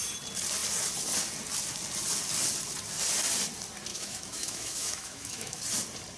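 Dry, grainy concentrate feed and a woven plastic feed sack rustling as they are handled by hand, in a string of short, irregular hissy rustles.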